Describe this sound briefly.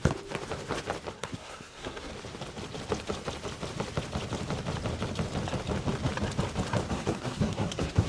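A charcoal fire that would not catch being fanned hard.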